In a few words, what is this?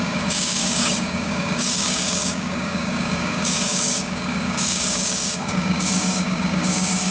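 belt sander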